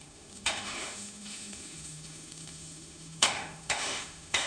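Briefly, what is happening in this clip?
Tuna and wahoo pieces sizzling in avocado oil on a hot propane flat-top griddle.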